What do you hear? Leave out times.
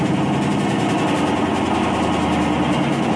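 Horizontal stainless-steel centrifuge running, a steady mechanical whir from its spinning drum and electric drive motor.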